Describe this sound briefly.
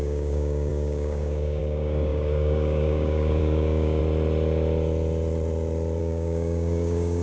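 A vehicle engine running steadily at low revs.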